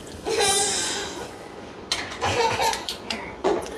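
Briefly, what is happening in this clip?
Irregular metal clinks and knocks as the wood stove's blower motor and its mounting bracket are worked loose by hand.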